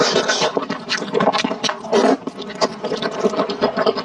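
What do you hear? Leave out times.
Close-miked eating of thick rice noodles in a spicy sauce: wet slurping and chewing, a steady run of mouth smacks and clicks.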